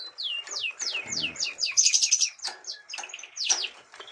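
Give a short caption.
Budgerigars chirping and chattering: a dense run of quick falling chirps and warbled trills.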